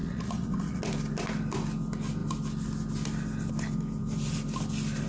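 A hand scrubbing a plastic wall switch plate, with faint repeated rubbing strokes and a few sharp clicks between a half and one and a half seconds in, over a steady low hum.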